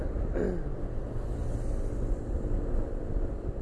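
Yamaha NMAX scooter running at highway speed, with a steady engine drone and heavy wind rumble on the microphone. About half a second in, a falling tone sweeps down as a car passes close alongside.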